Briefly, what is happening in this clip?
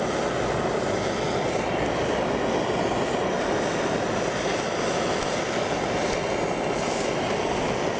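Handheld butane torch flame running with a steady rushing hiss as it sears sauced chicken feet skewers.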